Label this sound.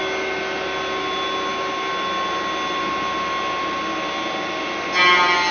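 thickness planer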